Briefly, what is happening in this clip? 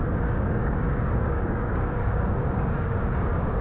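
Steady rush of wind buffeting a chest-mounted camera's microphone, with rolling noise, as a mountain bike is ridden along a paved path. It starts and stops abruptly.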